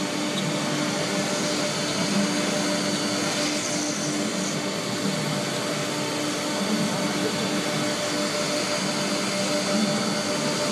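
3 kW CNC router spindle running steadily as its bit cuts an engraved pattern into a wooden board, together with the rushing air of dust extraction through the hose at the brush dust shoe. A steady hum with a hiss over it.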